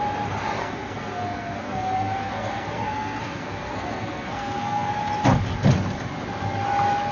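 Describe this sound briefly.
A motor running steadily with a wavering whine that comes and goes.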